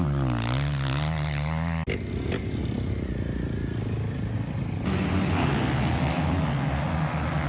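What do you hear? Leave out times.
Motocross bike engines revving up and down hard through the gears, in several short clips that cut abruptly one to the next.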